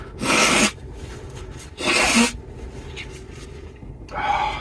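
A man blowing his nose three times in short noisy bursts about two seconds apart, the first two ending in a brief low honk, as he clears his nose after crying.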